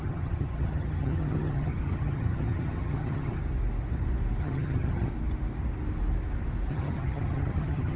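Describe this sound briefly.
Steady road and engine noise heard from inside a moving van's cabin: a continuous low rumble of tyres and engine at cruising speed.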